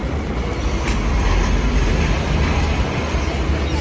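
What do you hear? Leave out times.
Steady city street noise with a heavy low rumble, and a couple of faint clicks.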